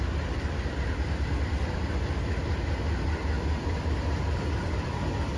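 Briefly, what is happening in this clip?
Diesel-hauled freight train running, a loud steady low rumble with the noise of railcars on the rails.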